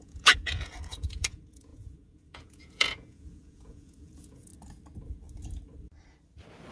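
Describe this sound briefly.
Thick canned beef stew sliding and plopping out of a tin can into an enamel saucepan, with a few sharp knocks of the can.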